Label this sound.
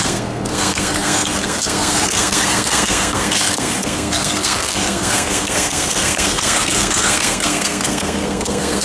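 whiteboard eraser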